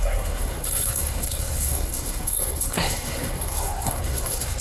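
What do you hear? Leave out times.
Metal keys jangling and clinking as a bunch is handed round among several people.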